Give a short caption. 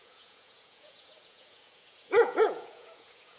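Dog barking in short bouts.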